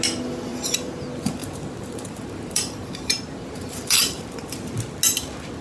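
Metal spoon and knife clinking against each other and against a steel weighing-scale bowl as spread is scraped off into it. Scattered sharp clinks with quiet between them, the loudest about four and five seconds in.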